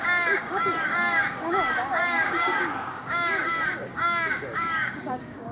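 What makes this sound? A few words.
crow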